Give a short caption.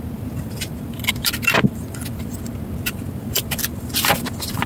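Plastic Lego pieces being handled and pressed together.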